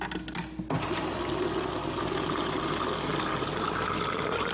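Water from a refrigerator door dispenser running into a large plastic drink bottle. It starts about a second in, after a few light clicks, and the filling sound gets louder and rises in pitch as the bottle fills.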